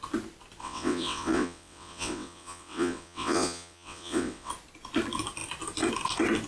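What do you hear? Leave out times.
Typing on a computer keyboard.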